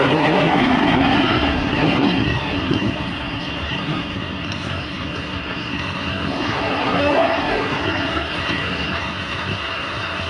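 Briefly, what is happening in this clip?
A diesel-hauled passenger train running through a station.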